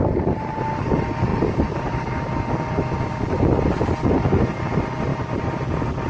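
Tractor engine running steadily, powering the trailed sprayer's pump while the boom sprays, with wind noise on the microphone.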